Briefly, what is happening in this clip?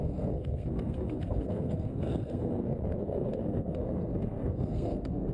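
Wind buffeting a GoPro's microphone as a dense, steady low rumble. Irregular knocks of footsteps and jolts come through as the wearer moves over grass tussocks.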